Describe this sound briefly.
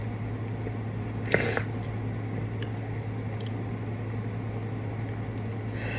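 A woman's nose and breath between sneezes in a sneezing fit.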